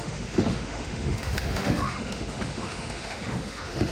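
Plastic paddle wheels of small hand-cranked kids' paddle boats churning and splashing the water of a shallow pool, unevenly.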